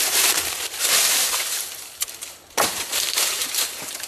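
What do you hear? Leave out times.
Dead wooden sticks from an old bushcraft shelter being pulled out, dragged and tossed through dry leaf litter. Long crackling rustles carry sharp snaps and a couple of heavy thuds as the wood lands.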